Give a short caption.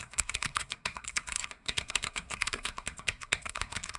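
ABKO K645 mechanical keyboard with GTMX blue clicky switches being typed on fast and continuously, a dense stream of sharp keystroke clicks.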